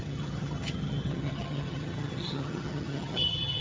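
Street traffic with a vehicle engine running close by, and a short, high-pitched horn toot near the end.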